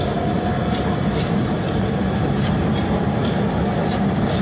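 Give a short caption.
Subway trains of R160B cars with Siemens propulsion passing on the tracks.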